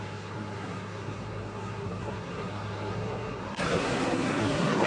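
Steady road and vehicle noise with a low engine hum, which turns suddenly louder near the end.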